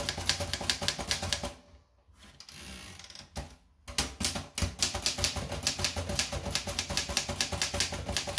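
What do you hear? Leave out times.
Remington Model 5 De Luxe portable manual typewriter being typed on: rapid key and typebar strikes in three runs, broken by two short pauses.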